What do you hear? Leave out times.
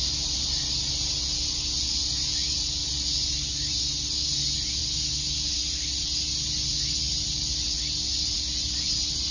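A chorus of summer cicadas, buzzing steadily and densely at a high pitch without a break, over a faint low rumble.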